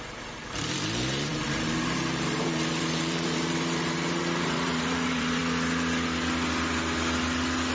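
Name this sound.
tractor engine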